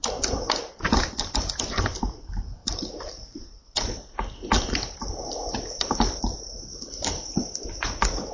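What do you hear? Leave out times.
Footsteps and rustling through tall grass and reeds: irregular crackles, clicks and swishes of stems brushing and being stepped on, over a steady high-pitched tone.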